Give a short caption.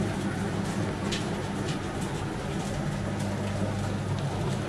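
Steady low motor hum of bakery kitchen machinery, with a few light clicks and knocks scattered through it.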